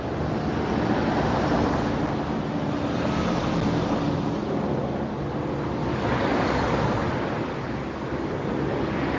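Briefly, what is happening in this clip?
Road traffic.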